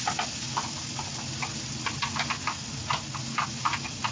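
Chopped spice paste frying in hot oil in a nonstick pan, with scattered small pops and crackles of spitting oil and a few wooden-spatula stirring taps near the start, over a steady low hum.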